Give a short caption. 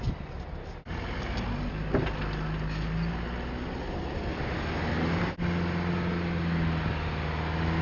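Jeep Wrangler JK's diesel engine running under load while towing a caravan through soft sand.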